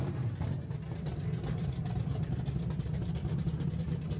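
Ford Fairmont wagon's small-block Ford V8 idling loudly, with a rapid, even exhaust pulse.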